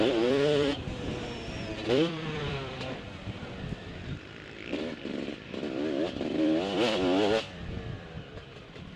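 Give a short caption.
Motocross bike engine revving hard and falling away again and again as the rider accelerates, shifts and rolls off the throttle around a dirt track.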